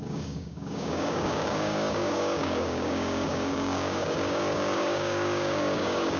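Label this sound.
motorcycle engine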